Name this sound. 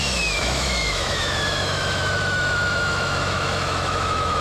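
diesel engine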